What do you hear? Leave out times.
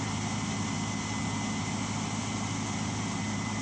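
Case IH 7120 combine harvesting corn: its engine and threshing machinery run steadily and loudly at close range.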